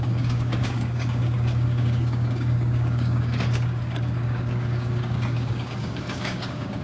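Garage door opener running as it raises the sectional door: a steady motor hum with scattered clicks from the door rolling up its tracks. It fades near the end as the door reaches fully open.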